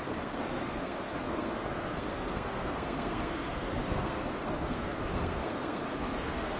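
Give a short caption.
Steady rush of flowing mountain-stream water.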